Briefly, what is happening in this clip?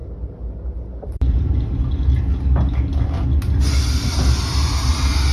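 Air rushing out of a balloon through a drinking straw on a balloon-powered plastic-bottle boat.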